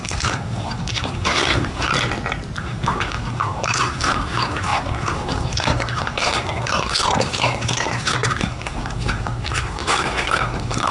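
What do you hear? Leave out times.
A dog crunching and chewing dry, crisp spiral fried pasta snacks: rapid crunches and bites throughout.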